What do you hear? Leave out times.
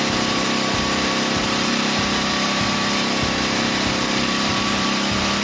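Vintage Briggs & Stratton small engine on a concrete power trowel running steadily.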